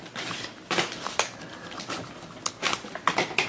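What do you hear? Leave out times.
A small round plastic toy capsule (a blue cheese-wheel container) being twisted and pulled open by hand, with many quick, sharp plastic clicks and taps.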